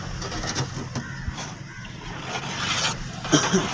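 A few faint clinks and scrapes of a long-handled metal scoop digging hot ash and embers out of a tandoor pit and tipping them into a metal karahi.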